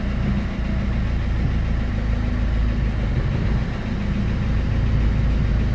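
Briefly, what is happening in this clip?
Ford Fiesta 1.4 TDCi four-cylinder diesel engine starting and settling into a steady idle at about 900 rpm.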